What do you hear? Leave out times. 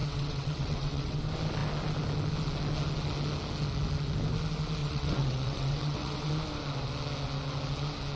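Strong wind buffeting the microphone.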